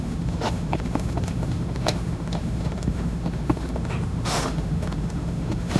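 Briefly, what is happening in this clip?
Calico mother cat licking and chewing at her newborn kitten.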